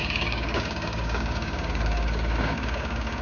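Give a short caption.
Diesel engines of a JCB 3DX backhoe loader and an Eicher 480 tractor running steadily, a low hum that swells and eases as the backhoe digs, with a few short sharp knocks.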